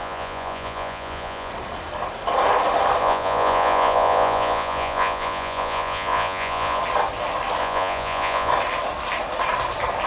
Yville-sur-Seine, France - Rain in a barn
We are hidden in a barn, during a powerful rain.